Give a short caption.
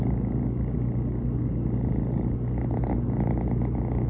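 Ginger kitten purring steadily as it drifts off to sleep, a continuous low rumble.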